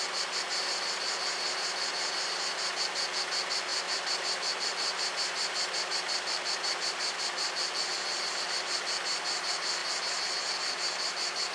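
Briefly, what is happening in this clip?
Insects chirring steadily in a fast, even pulse, over a low engine hum.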